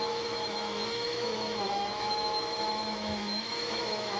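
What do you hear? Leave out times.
Upright vacuum cleaner running with a steady motor whine.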